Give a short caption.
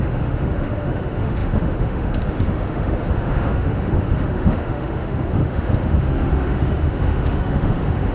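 Motorcycle running on the road, heard through heavy wind rush on the bike-mounted microphone.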